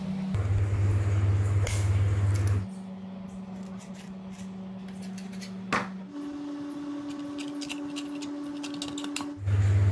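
Electric motors of a homemade miniature metal motorcycle running with a steady whirring hum that jumps between a few pitches in sudden steps, lower and louder for stretches. There is a sharp click about five and a half seconds in, followed by faint rapid ticking.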